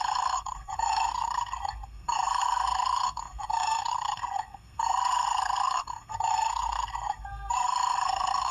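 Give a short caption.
Mad Dog bulldog toy's speaker playing its looped snoring sound while it guards its bones.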